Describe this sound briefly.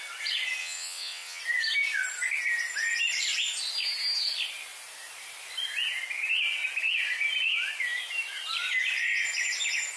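Many small birds chirping and calling at once, short rapid chirps and trills overlapping with no pause, over a steady high hiss.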